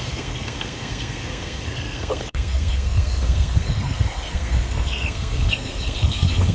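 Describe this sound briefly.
Backyard poultry flock calling over a low rumble.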